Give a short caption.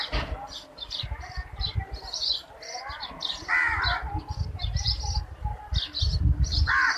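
Several birds calling in the trees: a steady run of short, high chirps.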